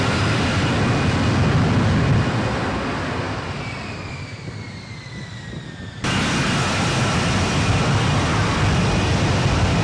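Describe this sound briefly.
F-35B jet engine and lift fan running loud in short-take-off and vertical-landing mode, a steady rush of jet noise with high turbine whines sliding down in pitch.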